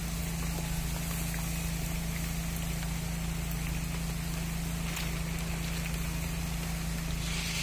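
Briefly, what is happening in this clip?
Spray pump motor running with a steady low drone.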